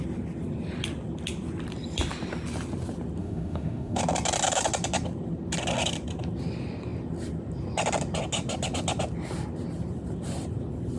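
Felt-tip marker scratching across sketchbook paper in quick back-and-forth colouring strokes, in a burst about four seconds in, a short one near six seconds and another about eight seconds in. A few sharp clicks come earlier, the loudest about two seconds in.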